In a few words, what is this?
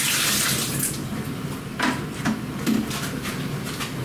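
pouring water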